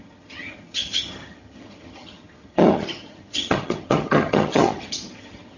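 Spirulina powder being tapped out of a small plastic pot into a plastic bottle of feed: one sharp knock about halfway through, then a quick run of about six light taps.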